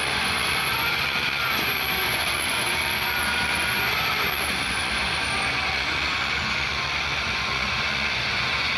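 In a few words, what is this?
truck engine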